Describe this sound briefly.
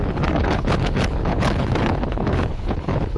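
Wind buffeting the microphone of a small camcorder on a BMW K1200R Sport motorcycle under way at road speed: a loud, unbroken, fluttering rush that largely covers the bike's engine and road noise.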